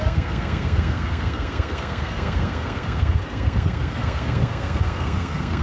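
Diesel engine of a wheeled loader running steadily, a low rumble.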